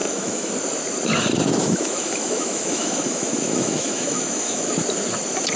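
River water splashing and dripping as a fishing net is hauled in by hand, with a louder splash about a second in. A steady high-pitched insect drone runs behind it.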